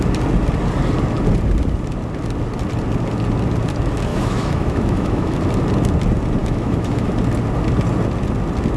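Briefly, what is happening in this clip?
Steady drone of a car being driven, heard from inside the cabin: engine hum and tyre noise on the road.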